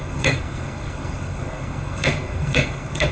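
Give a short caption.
Kitchen knife slicing garlic cloves on a bamboo cutting board: sharp, irregular knocks of the blade striking the wood, often several in quick succession.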